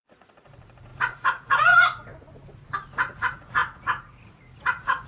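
Chickens clucking: runs of short clucks that twice build into a longer, louder call, the pattern of a hen's cackle. A faint low hum runs underneath.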